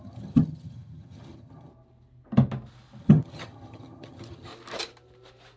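Foam packing being lifted off and handled around a newly unboxed resin 3D printer: rubbing handling noise broken by several sharp knocks, the loudest two coming close together about two and a half seconds in.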